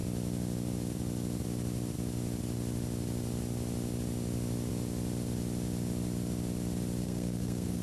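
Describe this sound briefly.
Steady electrical hum with a stack of even overtones and a faint hiss underneath, unchanging throughout.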